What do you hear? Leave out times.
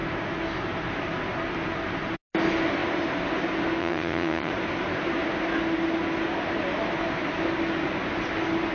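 Inside the carriage of an electric airport express train running on the line.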